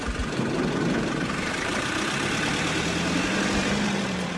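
Small white van driving slowly past at close range, its engine running steadily; a low, steady engine note comes up in the second half as it pulls away.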